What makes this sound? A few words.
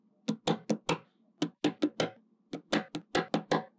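magnetic balls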